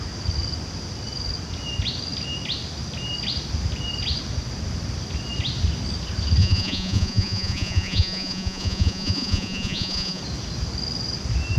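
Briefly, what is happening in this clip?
Steady high-pitched drone of insects.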